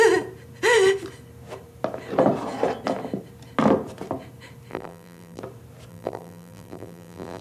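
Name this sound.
woman crying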